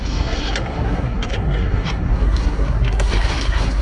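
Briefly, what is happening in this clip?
Water sloshing and lapping, with a steady low rumble and scattered light clicks.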